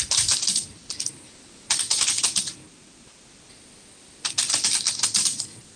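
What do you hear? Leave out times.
Typing on a computer keyboard.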